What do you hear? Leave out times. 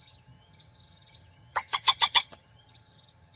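Common moorhen calls from a trapping lure recording.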